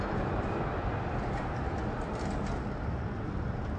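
Steady outdoor street ambience: an even low rumble like distant traffic, with a few faint ticks about two seconds in.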